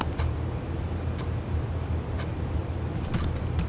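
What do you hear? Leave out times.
Typing on a computer keyboard.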